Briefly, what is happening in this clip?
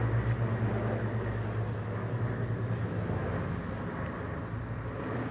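Military aircraft flying overhead: a loud, steady low engine drone whose pitch slowly shifts as the planes pass.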